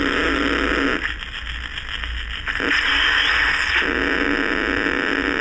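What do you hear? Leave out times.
Circuit-bent AM radio putting out a hiss of static through its speaker as its dials are turned, the noise shifting in tone as it goes.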